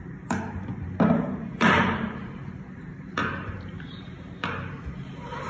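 Large tailor's shears cutting cotton fabric: a few sharp snips and clacks, the loudest about one and a half seconds in, before the shears are laid on the wooden table. Then the cloth rustles as hands smooth and shift it, with a couple more soft knocks.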